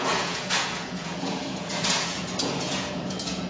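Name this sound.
metal shelving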